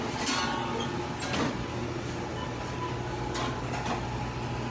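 Steady low machine hum with two sharp clacks about a second apart near the start, then two fainter clicks later on.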